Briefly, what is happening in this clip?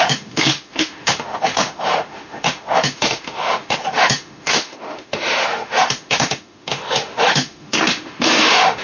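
A fingerboard clacking and rolling on a tabletop as fingers push and knock it about.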